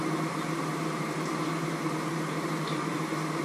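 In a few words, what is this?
appliance hum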